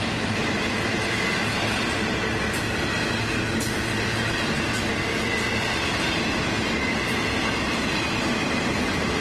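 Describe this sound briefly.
A long freight train's cars rolling past close by: a loud, steady rumble of steel wheels on rail.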